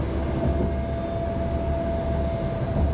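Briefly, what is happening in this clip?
Utsunomiya Light Rail HU300 low-floor tram running between stops, heard from inside the front of the car.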